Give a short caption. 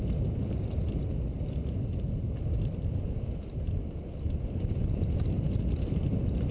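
Mountain bike ridden at speed on a dirt forest trail.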